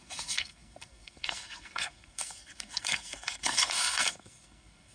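Pages of an old paper desk diary being turned by hand: a string of short, dry rustles and flicks, the loudest about four seconds in.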